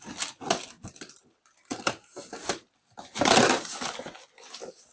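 Cardboard delivery box being cut and torn open: a run of short scraping rips, the loudest and longest about three and a half seconds in.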